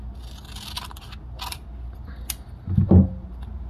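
Scissors cutting through a folded paper coffee filter, with the crunchy snip about a second in, followed by a few light clicks and a louder thump about three seconds in.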